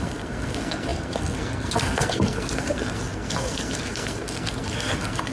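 Hands rubbing a thick spice marinade into raw whole chickens in a bowl: soft wet squelching and dabbing, with a few sharper wet slaps about one and a half seconds in.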